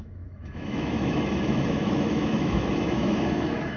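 A high-pressure gas wok burner lit with a stick lighter: the gas flame builds over the first second and then burns with a steady, loud rushing noise.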